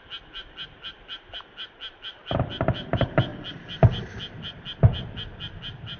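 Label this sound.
frogs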